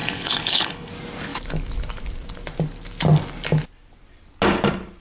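Water poured from a plastic cup into flour in a stainless steel bowl, then a wire whisk stirring the wet mix, with wet squishing and light clicks and scrapes against the bowl. Near the end a sharp click, then a steady hiss of background noise comes in.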